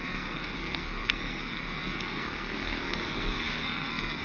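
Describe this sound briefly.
Honda CRF250X dirt bike's single-cylinder four-stroke engine running steadily at riding speed, heard from the rider's helmet with wind noise over the microphone. A few sharp ticks of gravel from the track come through.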